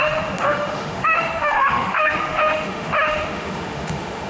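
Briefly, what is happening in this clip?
Rabbit beagles baying in bursts of short yelps and a few longer drawn-out notes, several voices overlapping: the pack giving tongue as it runs a rabbit's trail.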